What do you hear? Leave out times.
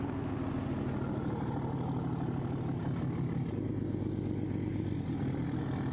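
A pickup truck engine running steadily, its pitch shifting up and down several times.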